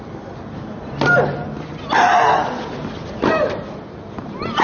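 Tennis rally: a racket strikes the ball four times, about a second and a half apart, and some strikes carry a player's short grunt.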